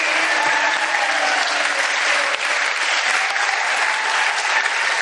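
Audience applauding steadily, a dense clapping from many hands.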